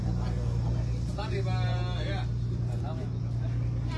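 Steady low drone of a tour boat's engine running, with faint voices about the middle.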